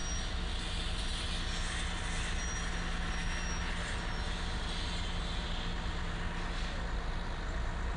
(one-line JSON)
{"title": "haan, zum alten güterbahnhof, div. fahrzeuge", "description": "aufnahme nachmittags im frühjahr 07\nsoundmap nrw:\nsocial ambiences, topographic fieldrecordings", "latitude": "51.19", "longitude": "7.00", "altitude": "135", "timezone": "GMT+1"}